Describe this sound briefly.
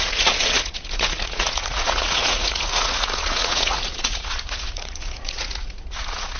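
Clear plastic bags of diamond painting drills crinkling and crunching as they are handled and opened, the small packets of drills rustling against one another.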